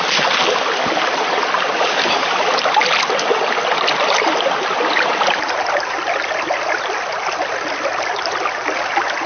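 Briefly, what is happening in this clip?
A small mountain stream running steadily: an even rush and trickle of water, with a few faint knocks.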